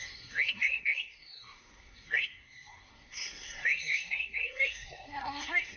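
Short, clean rising whistles in quick runs of three to five, with single ones between. A lower, voice-like sound comes shortly before the end.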